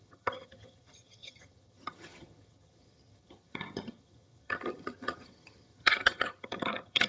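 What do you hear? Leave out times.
Carving tools and a square being handled on a wooden workbench: scattered knocks and clinks of steel tools against wood.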